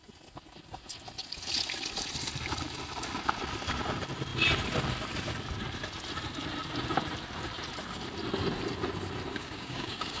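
Hot oil sizzling and bubbling in a large frying pan used for deep-frying potato chips, with scattered small crackles.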